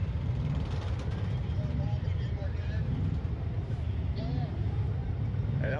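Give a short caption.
Custom semi truck's diesel engine rumbling steadily as the truck rolls slowly in.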